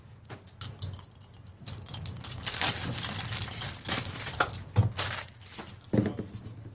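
Crinkling and tearing of wrapping, dense and crackly for about three and a half seconds starting a little past one and a half seconds in, with a couple of short soft knocks near the end.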